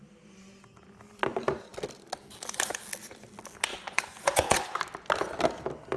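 Crinkling and rustling of plastic toy packaging with sharp clicks and knocks, handled close to the microphone, starting a little under one and a half seconds in and stopping shortly before the end.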